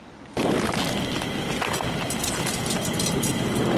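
After a brief moment of silence, faint outdoor ambience with light scuffing on dry gravelly ground and two sharp clicks close together about two seconds in.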